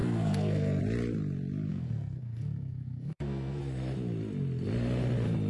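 Small dirt bike engine revving, its pitch climbing and falling again and again as the throttle is opened and eased off. The sound breaks off suddenly about three seconds in, then the revving picks up again.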